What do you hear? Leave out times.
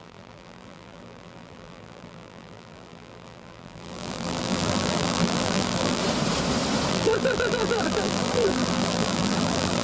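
River water pouring over rocks in a small waterfall.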